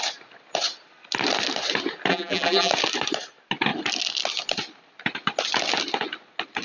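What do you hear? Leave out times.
Aerial fireworks going off.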